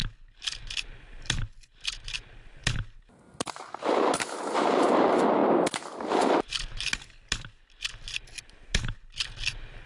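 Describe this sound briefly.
Shotguns firing, a string of irregularly spaced blasts.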